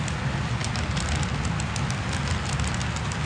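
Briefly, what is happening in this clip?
Model railway hopper cars rolling past on the track: a steady rumble of wheels on rail with many small irregular clicks and ticks.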